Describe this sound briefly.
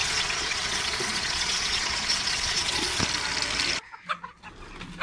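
Ground onions sizzling steadily as they fry in hot oil in an aluminium pot, stirred with a wooden spoon.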